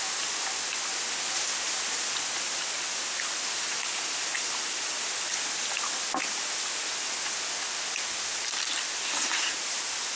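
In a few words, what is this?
eating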